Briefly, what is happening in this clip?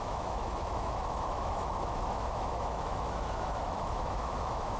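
Steady rushing noise with a low wind rumble on the microphone.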